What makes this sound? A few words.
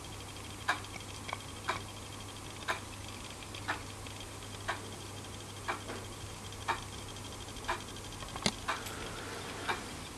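clock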